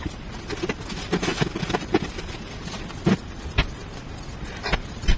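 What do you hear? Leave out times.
Hands working a steel crochet hook through yarn: a string of small, sharp clicks and light handling noises at irregular intervals.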